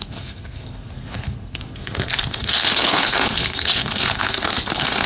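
Foil wrapper of a Chronicles basketball trading-card pack being torn open and crinkled in the hands, starting about two and a half seconds in and loudest just after it begins, after a few faint clicks.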